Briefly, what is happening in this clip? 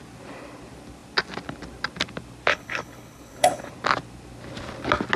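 Hands working heat transfer vinyl and its plastic carrier sheet on fabric: scattered light taps and scratches.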